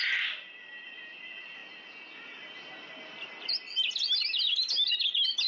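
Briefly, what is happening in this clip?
Lombok yellow white-eye (kecial kuning, a Zosterops) singing in bouts of fast, high twittering chirps over a held whistle.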